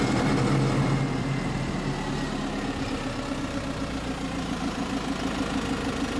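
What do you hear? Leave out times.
Engine of an Alexander Dennis Enviro400H hybrid double-decker bus starting up and running.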